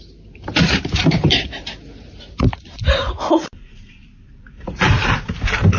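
Scuffling, knocks and rustling in bursts as a long-haired cat lunges at its owner and the phone is jostled, with a sharp knock about two seconds in.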